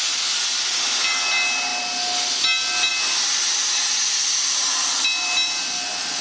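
Steam locomotive blowing off steam: a loud, steady hiss of venting steam, with faint whistling tones coming and going in it.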